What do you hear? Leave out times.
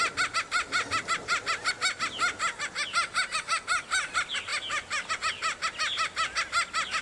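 A male laughing gull gives its copulation call while mounted on the female.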